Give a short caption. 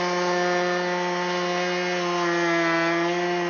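Evo 15cc gasoline two-stroke engine of a Wild Bill U Can Do 3D RC airplane in flight.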